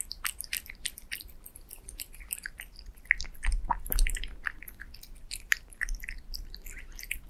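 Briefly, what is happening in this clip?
Domestic cats eating wet cat food with egg yolk from a glass plate: close, wet chewing and licking with many irregular clicks of teeth and tongue.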